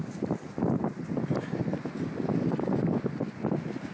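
Wind buffeting the microphone in irregular gusts, a rough low rumble.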